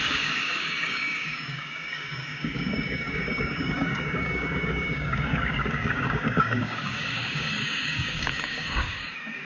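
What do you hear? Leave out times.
Scuba regulator breathing underwater.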